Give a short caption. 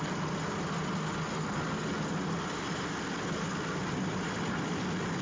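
Diesel multiple unit running along the line, heard from an open carriage window: a steady engine drone mixed with the rumble of wheels on the rails.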